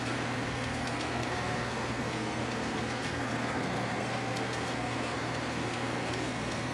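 Spoon scraping and tapping inside a small strainer as blended sauce is pressed through into a pot, a scatter of faint small clicks over a steady low hum.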